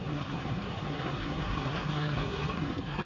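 A boat's motor running steadily with a low hum, mixed with rushing noise. It cuts off suddenly near the end.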